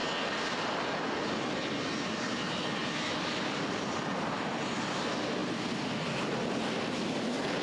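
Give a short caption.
Boeing 737 jet airliners taking off.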